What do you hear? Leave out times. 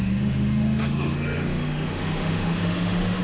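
V8 car engine under hard acceleration, heard from inside the cabin.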